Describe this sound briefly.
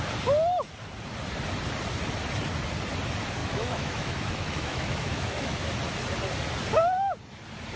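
Loud, steady roar of rushing floodwater.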